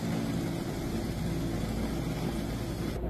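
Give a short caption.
Radial engines and propellers of a 1929 Ford Tri-Motor droning steadily in cruise flight, heard from inside the cabin.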